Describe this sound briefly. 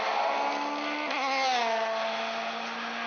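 Hillclimb race cars' engines at full throttle, one car after another. The pitch climbs through the revs and drops sharply at each gear change.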